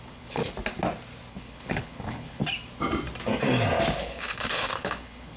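Scratchy rustling with a few sharp clicks and taps, starting about half a second in and thickest around the middle, picked up by a clip-on microphone that has fallen off the shirt.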